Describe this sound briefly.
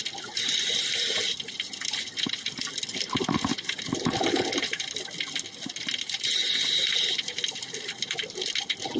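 Scuba diver breathing through a regulator underwater.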